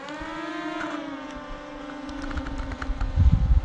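Quadcopter drone's propellers whining overhead as it flies, the pitch rising in the first second, then holding steady.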